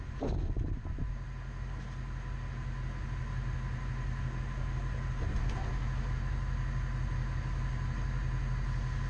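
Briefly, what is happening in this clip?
1996 bucket truck's engine running steadily.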